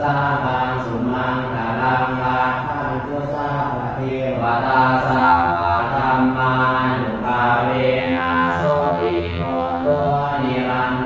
Luang Prabang, Wat Mai, Ceremony